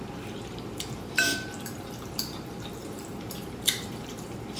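A metal fork working sauced noodles in a glass bowl: a few scattered, sharp, wet-sounding clicks, the first ringing briefly like a tap on glass.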